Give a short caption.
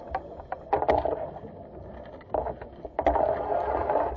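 Underwater sound on a scuba spearfishing dive.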